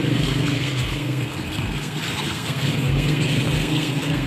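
Self-service pressure washer's pump motor running, a steady hum with a low throb that repeats a little more than once a second.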